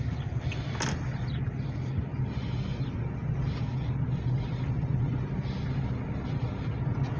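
Steady engine and road noise inside the cabin of a car driving slowly along a street, a low hum throughout. A single sharp click sounds about a second in.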